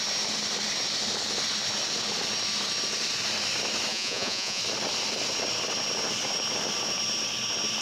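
Steady high-pitched chirring of night insects, crickets or katydids, with faint soft rustling around the middle.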